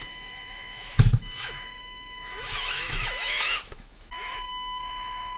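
Small 1/24-scale RC rock crawler driving over a wooden obstacle: its electric motor and gears whine, rising and falling in pitch with the throttle, over a steady high-pitched whine. A single sharp thump comes about a second in.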